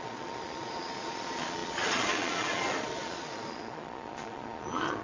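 Hitachi Seiki HT23J CNC lathe running with a steady hum and a thin high whine. A hissing rush lasts about a second, starting about one and a half seconds in, and a shorter rush and a few sharp clicks come near the end.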